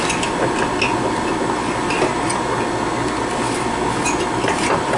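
Light clicks and taps of hands handling a 1961 Webcor Microcorder reel-to-reel tape recorder's head cover, tape path and reels, over a steady hiss. The clicks come sparsely at first and bunch together near the end.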